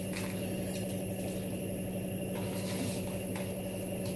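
A steady low hum, with a couple of faint clicks.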